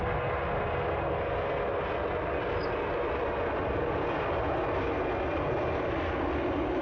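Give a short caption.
Boeing C-17A Globemaster III's four Pratt & Whitney F117 turbofans at takeoff power during the takeoff roll.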